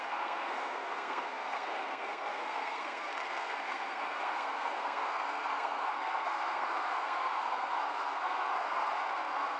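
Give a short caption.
E231-series electric train running steadily at speed, heard from inside the front car: an even, continuous rumble of wheels and running gear on the rails.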